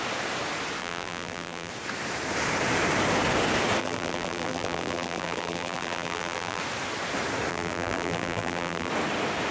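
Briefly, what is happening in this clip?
Waves washing in and out.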